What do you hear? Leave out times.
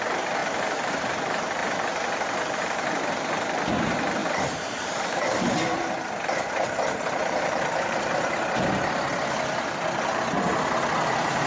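Dodge-Barreiros C20 truck's diesel engine running steadily.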